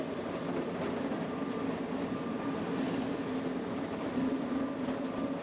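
24 V DC roller conveyors running, with plastic totes rolling over the rollers: a steady mechanical rumble with faint scattered clicks.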